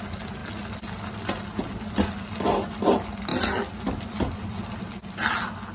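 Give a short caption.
Vermicelli kesari cooking in a pan while a metal slotted spatula stirs it, scraping and clacking against the pan again and again over a steady low hiss.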